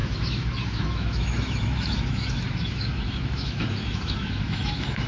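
Rural outdoor ambience: a steady low rumble with small birds chirping busily over it.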